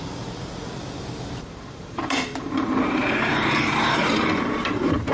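A hinged wooden fold-out tabletop being folded down by hand: a click, then wood rubbing and scraping for about three seconds, ending in a few knocks as it comes to rest against the cabinet frame.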